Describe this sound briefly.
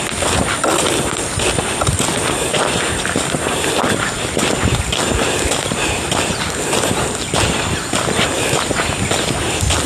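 Footsteps of a person walking along a dirt road: irregular soft footfalls and scuffs at walking pace.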